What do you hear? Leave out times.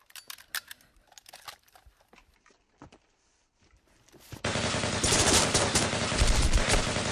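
Sustained automatic gunfire, a dense unbroken stream of shots.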